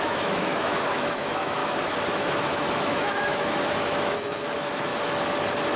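Plastic film winding machinery running with a steady mechanical noise and a low hum. A faint high whine joins about half a second in.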